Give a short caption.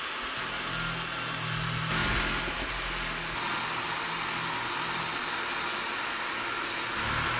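Handheld rotary tool running at high speed with a thin motor whine, its abrasive wheel grinding rust off cast-iron meat grinder parts with a steady scraping hiss.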